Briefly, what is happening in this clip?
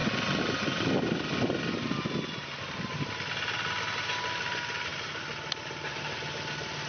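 Two-wheel walking tractor's single-cylinder diesel engine running steadily, with a thin high tone above the engine note.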